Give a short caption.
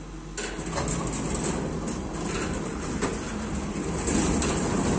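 Rear-loading garbage compactor truck with its engine running steadily while the hydraulic bin lifter tips a steel dumpster bin into the hopper.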